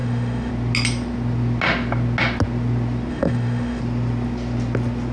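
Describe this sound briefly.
A metal spoon clicking and tapping against a container and the pizza crust as red toppings are spooned out.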